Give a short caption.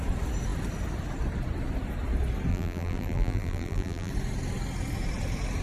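Steady city street traffic noise: a continuous low rumble of passing cars with no single event standing out.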